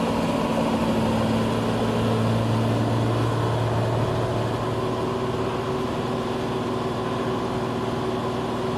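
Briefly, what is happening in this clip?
Diesel engine of a New Holland tracked combine harvester running steadily under load, with a deep even hum.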